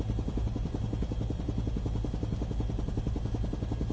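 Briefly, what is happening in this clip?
Helicopter noise heard from inside the cabin in flight: a loud, steady deep drone with a rapid rotor beat and a thin high whine running over it.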